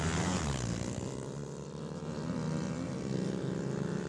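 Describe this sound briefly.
Tuned small single-cylinder motorcycle engines, a Honda XRM125 among them, running flat out in a drag race, with more than one engine note heard at once. The pitch climbs and drops again and again with the gear changes.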